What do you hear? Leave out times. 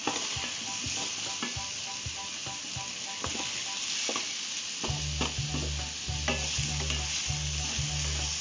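Brinjal pieces and spices frying in oil in a stainless steel pot, sizzling steadily while a wooden spatula stirs and scrapes against the metal, with frequent clicks.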